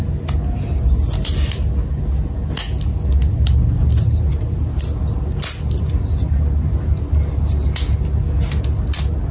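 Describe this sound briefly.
Small hard-plastic toy parts handled and pressed together, a window grille fitted into its frame and set onto the shop's walls, giving irregular clicks and taps over a low steady hum.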